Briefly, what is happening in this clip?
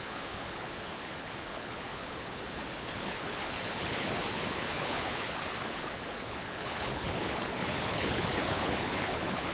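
Sea surf breaking offshore and washing up a flat sandy beach.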